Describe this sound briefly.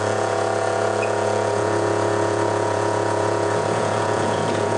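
Electric drive motor spinning an automotive alternator on a test bench: a steady mechanical whine and hum with a rattle. The tone shifts a few times as the load on the alternator changes.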